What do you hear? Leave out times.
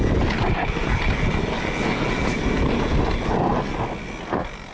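Mountain bike rolling down a dusty dirt singletrack: tyre rumble over the ground, the bike rattling, and wind buffeting the camera's microphone.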